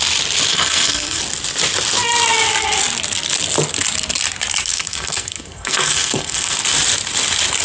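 Thin plastic wrappers crinkling and crackling as small toy packets are pulled open by hand, with many sharp little crackles in an irregular run.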